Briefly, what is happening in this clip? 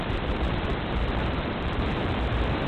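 Loud, steady hiss of static on the analog FPV video link's audio channel.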